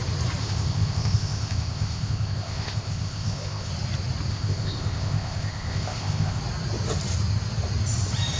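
Steady outdoor background noise: a low rumble under a high hiss, with a few faint short high chirps near the end.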